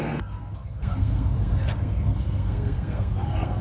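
Crowd babble on a packed railway platform, cutting about half a second in to the steady low rumble of a train heard from inside the carriage, with passengers' voices faint over it.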